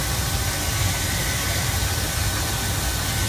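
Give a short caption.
A CNC stone machining center's spindle running an edge tool around a sink cutout in a stone slab under a water coolant spray. It makes a steady grinding hiss over a low hum, with a faint high whine.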